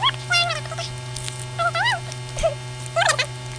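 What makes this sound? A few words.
human voice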